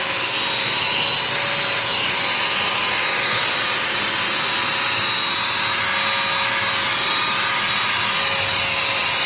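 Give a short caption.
BISSELL CrossWave wet/dry vacuum-mop running steadily, a motor whine over the noise of suction and the spinning brush roll, its pitch wavering slightly as it is pushed over a hardwood floor picking up a wet spill.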